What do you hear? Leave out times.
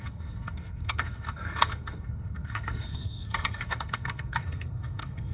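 Irregular light clicks and taps as hands work small hardware pieces and a set screw into the leg joint of a teak chair frame, over a steady low hum.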